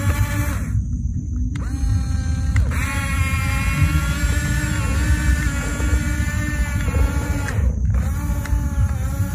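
Huina 1569 radio-controlled bulldozer's electric drive whining as it pushes sand with its blade, the pitch shifting up and down. The whine cuts out for about a second near the start and again briefly about seven and a half seconds in, over a steady low rumble.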